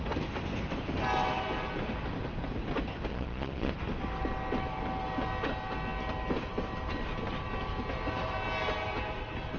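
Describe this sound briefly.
Freight train led by Alco C430 and C424 diesel locomotives passing close by, with a steady heavy engine rumble.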